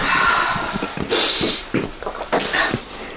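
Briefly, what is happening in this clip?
A person drinking from a mug: breathy sipping and nose breathing.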